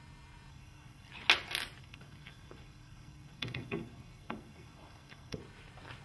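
Handling clicks and knocks as a drilling jig with brass bushings is set onto a PVC window sash: a sharp double click about one and a half seconds in, then several lighter knocks.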